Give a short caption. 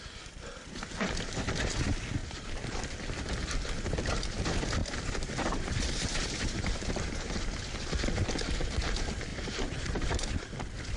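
Mountain bike riding down a dirt singletrack: the bike knocking and rattling over roots and rocks, over steady tyre and rushing-air noise.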